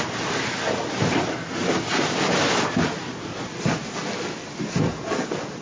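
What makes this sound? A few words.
bedding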